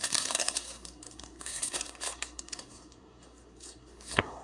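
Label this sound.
booster pack wrapper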